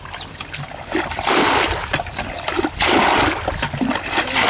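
Muddy pond water splashing and sloshing as a plastic bucket is scooped in and the water thrown out, in loud splashes about every second and a half.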